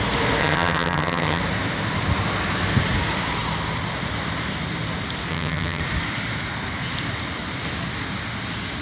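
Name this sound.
ambient noise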